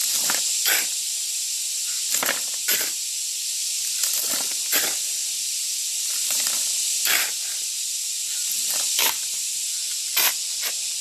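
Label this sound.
hand tool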